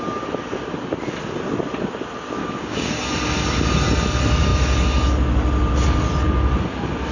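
Case CX130D long reach excavator's diesel engine and hydraulics working as it digs, with a few knocks early on. About two and a half seconds in, the engine comes under load with a deep rumble and a hiss as the arm swings the bucket up out of the trench. The rumble eases near the end.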